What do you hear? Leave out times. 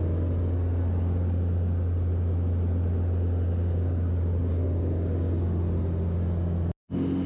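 Cabin drone of a Jabiru J160-D light aircraft in cruise: its four-cylinder engine and propeller running steadily with a deep hum, heard from inside the cockpit.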